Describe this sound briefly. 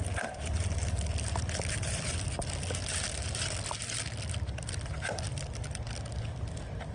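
A cleaver chopping peeled sugarcane into small pieces on a chopping board.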